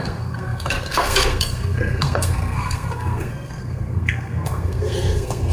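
Metal spoons and chopsticks clinking and scraping against soup bowls and a stone pot as people eat soup: a handful of separate clicks and clinks, several together a little over half a second in, over a steady low hum.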